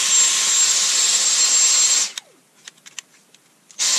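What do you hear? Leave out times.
Dyson cordless stick vacuum running with a steady hiss and a thin high whine as it sucks up dust.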